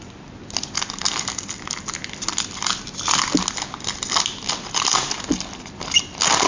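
Foil trading-card pack wrapper being crumpled and folded in the hands, crinkling in irregular bursts.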